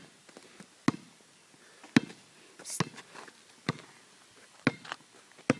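Basketball being dribbled on an asphalt court: about seven sharp bounces, roughly one a second, each with a short ringing thud.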